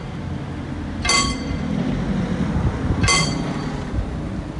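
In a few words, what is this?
crossing bell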